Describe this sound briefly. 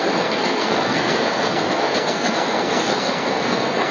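Vintage R1–R9 'Arnine' New York City subway car running along the track, heard from inside the car: a steady, loud rumble of steel wheels on rail.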